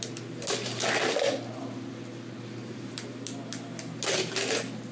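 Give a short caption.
Small metal LED flashlights being handled on a desk, clinking and clattering against one another.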